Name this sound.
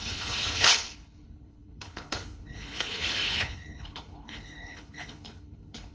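impact driver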